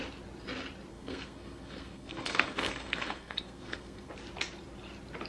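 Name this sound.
potato chip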